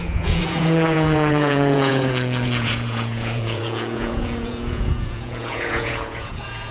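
Edge 540 aerobatic plane's six-cylinder piston engine and propeller at high power. Its pitch falls steadily over a couple of seconds as the plane passes and climbs away, then settles into a steady drone.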